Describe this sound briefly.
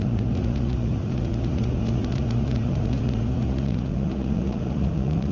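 Cessna 310Q's two six-cylinder piston engines and propellers droning steadily, heard inside the cockpit.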